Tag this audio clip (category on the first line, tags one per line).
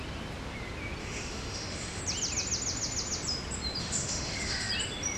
Sound effects > Animals
chirp
France
brid
2025
Saturday
Mono
Albi
NT5
81000